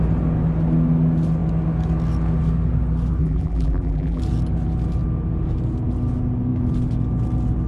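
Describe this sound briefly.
Claas Lexion 670 combine harvester's engine running steadily.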